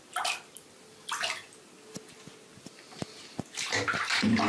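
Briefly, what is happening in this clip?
Kittens splashing through shallow bathwater.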